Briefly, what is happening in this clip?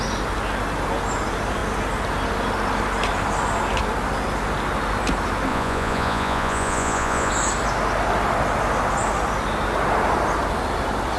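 A steady drone of machinery, with small birds chirping over it throughout.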